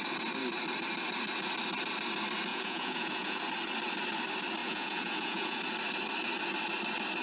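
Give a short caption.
Handheld spirit box (ITC Research Device) sweeping the radio band, played through a round external speaker: a loud, steady rush of radio static with no clear words.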